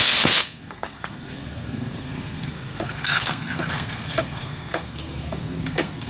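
Compressed-air blow gun blasting onto a motorcycle's front disc brake caliper, a loud hiss that cuts off sharply about half a second in; the caliper is being blown dry to check whether brake fluid still seeps. Afterwards, light scattered clicks and taps of a metal wrench being handled at the caliper.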